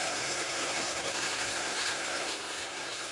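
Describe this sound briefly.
Bandsaw running, its blade cutting a sheet-metal blank, with a continuous rasping cutting noise that rises and falls as the piece is fed along a curved line.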